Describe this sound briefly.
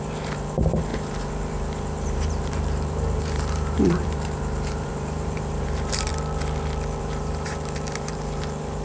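A steady background hum made of several steady tones.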